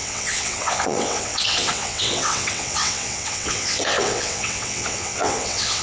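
Pet monkeys eating melon: faint, irregular wet smacks and chewing clicks.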